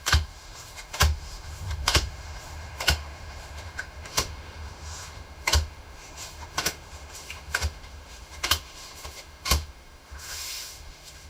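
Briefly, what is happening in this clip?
Pokémon trading cards handled one at a time as a pack is gone through.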